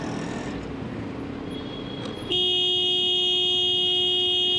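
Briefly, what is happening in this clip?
Vehicle horn in busy city traffic, one steady pitch.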